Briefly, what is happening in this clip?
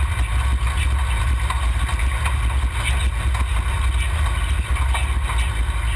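Tube-frame off-road 4x4 driving over desert ground, heard from under the chassis by the rear axle.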